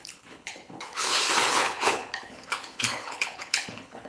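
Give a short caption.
Close-miked eating: two long, loud slurps as rice and glass noodles are shovelled from a raised bowl with chopsticks, between stretches of chewing and light clicks of chopsticks on the bowl.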